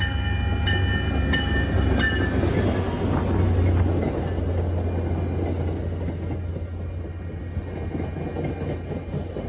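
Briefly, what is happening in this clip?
MBTA diesel commuter train passing a grade crossing.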